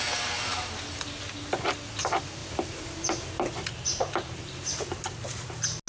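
Chickens clucking: a scattered run of short, sharp clucks over a low, steady background hum.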